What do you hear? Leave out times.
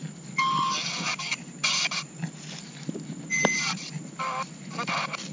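Ghost-box (spirit box) app on a tablet playing short, irregular bursts of chopped-up sound fragments through its small speaker, used to listen for spirit voices.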